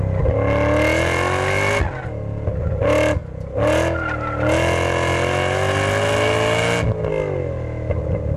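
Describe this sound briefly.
BMW E39 M5's 4.9-litre V8 through Supersprint headers, X-pipe, high-flow race cats and Dinan mufflers, heard from inside the trunk, revving hard and lifting off over and over on an autocross course. Each pull climbs in pitch and falls away as the throttle closes, with a few quick throttle blips between the pulls.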